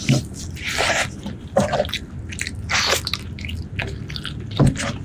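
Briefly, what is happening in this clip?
Close-miked wet chewing and lip-smacking of someone eating braised pork leg, a dense run of sticky clicks and smacks, with squelching as the gelatinous meat is picked up in a plastic-gloved hand.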